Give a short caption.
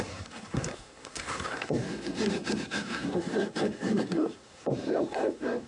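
A block of smooth wood rubbed in repeated scraping strokes over self-adhesive window flashing, pressing it flat onto the log window opening.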